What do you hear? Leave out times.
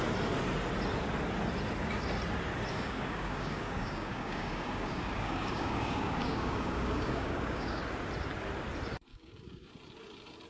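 A car driving past close by.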